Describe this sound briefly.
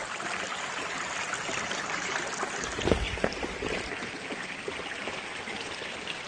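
Shallow mountain stream running over rocks and stones, a steady rush of water, with a few dull thumps now and then.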